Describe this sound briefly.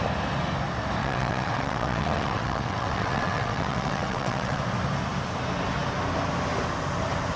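The Mack E7 12-litre inline-six diesel of a 1998 Mack DM690S vacuum truck running steadily.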